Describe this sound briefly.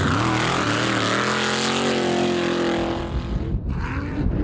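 Off-road race truck's engine revving hard, its pitch climbing and dropping again and again as it accelerates, shifts and lifts over rough desert terrain.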